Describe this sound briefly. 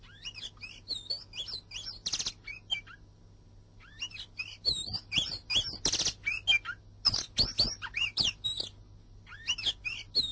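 Many small birds chirping and twittering in quick, overlapping calls, over a steady low hum.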